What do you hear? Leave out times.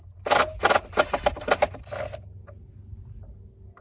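Cordless power driver run in two short bursts on a bolt through a wooden post, each a quick train of rapid knocking pulses; the bolt does not come free, and the driver's battery is going dead.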